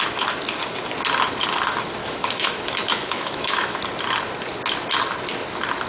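Chuck key turning the scroll inside an empty 4-inch 3-jaw scroll chuck, making a string of irregular metal clicks and ticks.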